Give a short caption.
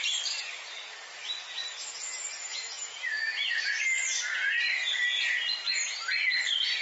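Many birds chirping and calling over one another in a dense, continuous chorus of short, high notes.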